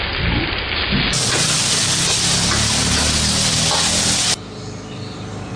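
Chopped vegetables and chillies sizzling in hot oil as they are stir-fried with a ladle in a steel wok. The sizzle gets louder and brighter about a second in, then cuts off abruptly a little before the end, leaving only a faint steady background.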